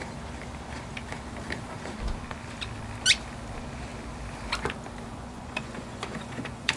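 Hand-cranked Cricut Texture Boutique embossing machine being turned, feeding an embossing folder between its plates through the rollers. It gives scattered faint clicks and small squeaks, the clearest squeak about three seconds in.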